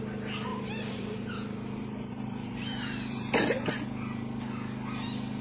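Parrot chick calling: one loud, high, steady squeak about two seconds in and a shorter sharp call about halfway through. Under it runs a steady low hum.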